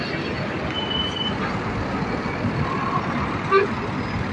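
Steady outdoor noise of road vehicles around a petrol station forecourt. A brief high beep sounds about a second in, and a short sharp sound comes near the end.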